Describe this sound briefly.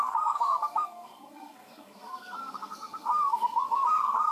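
Several zebra doves (perkutut) cooing back and forth.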